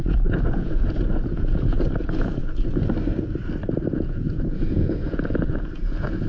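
Wind buffeting the microphone in a steady low rumble, with water washing against an inflatable paddleboard and scattered light knocks and clicks.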